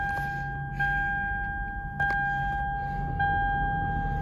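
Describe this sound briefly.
Inside a 2008 Toyota Solara being started: a click.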